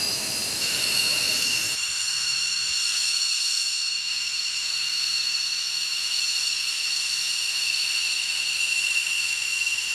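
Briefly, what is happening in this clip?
F-16 fighter jets' turbofan engines whining at taxi power, with several steady shrill tones over a hiss.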